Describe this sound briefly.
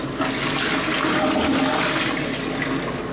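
Tank toilet flushed by its lever.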